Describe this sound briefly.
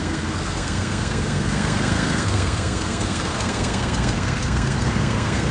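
Motor vehicle engines running at low speed in street traffic: a steady low rumble with no single event standing out.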